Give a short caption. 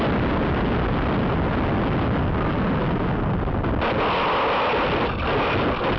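Loud, steady rush of wind and motor noise overloading the tiny microphone of a dice camera mounted under an RC plane coming in to land.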